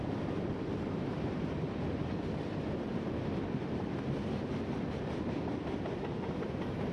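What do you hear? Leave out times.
Freight train cars, tank cars and covered hoppers, rolling past on the track: a steady rumble of steel wheels on rail that holds at an even level throughout.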